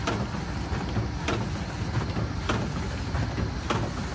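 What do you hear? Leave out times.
Rotary coffee capsule filling and sealing machine running.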